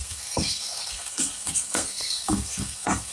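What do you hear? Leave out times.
Wooden spatula stirring a thick onion-tomato masala in a pan.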